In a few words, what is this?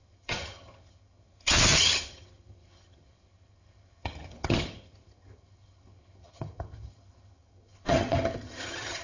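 impact wrench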